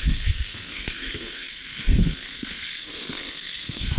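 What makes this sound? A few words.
insects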